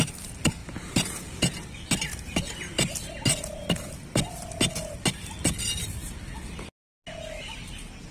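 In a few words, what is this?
digging stick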